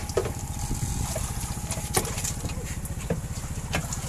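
A small engine running steadily with a rapid, even low chugging, and a few light knocks over it.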